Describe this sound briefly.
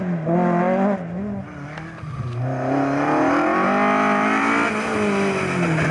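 Rally cars' engines, Ford Escorts among them, revving hard as the cars pass one after another: the pitch climbs, drops sharply at each gear change or lift-off, and climbs again.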